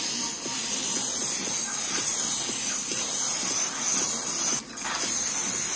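Iwata Neo airbrush with a 0.3 mm needle spraying paint: a steady high hiss of air and paint, which cuts out briefly about four and a half seconds in and then resumes.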